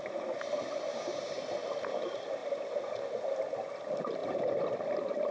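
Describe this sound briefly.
Scuba regulator breathing heard underwater.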